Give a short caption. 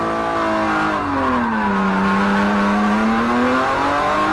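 A drift car's engine heard from inside the cabin, revving hard with the revs swinging up and down constantly, over tyre squeal.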